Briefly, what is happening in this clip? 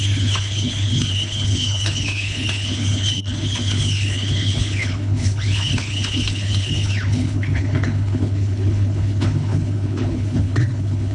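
Battery-powered electric pepper grinder running with a steady high whine in three runs, grinding black pepper.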